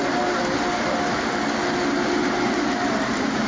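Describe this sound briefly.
Three-rail O gauge model trains running on the layout: a steady rumble of wheels on the track.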